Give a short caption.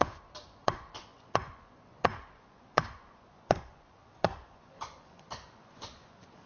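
Axe chopping wood.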